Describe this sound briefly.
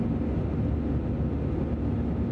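Steady jet-engine drone and rushing air inside the cabin of an Airbus A320 climbing out after takeoff, heard from a window seat over the wing, with a low steady hum running through it.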